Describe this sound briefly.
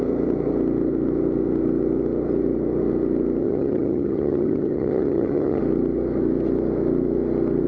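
Coleman CT200U mini bike's single-cylinder four-stroke engine running at a steady speed as the bike is ridden along.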